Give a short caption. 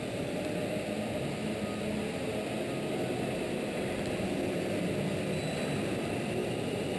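HobbyZone Champ RC plane's small electric motor and propeller buzzing in flight in a large sports hall, a faint whine that shifts in pitch now and then, over a steady background rumble.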